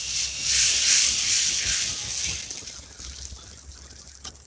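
Dosa batter sizzling on a hot dosa griddle as it is poured and spread out with a ladle. The hiss is strongest in the first couple of seconds and dies away about three seconds in.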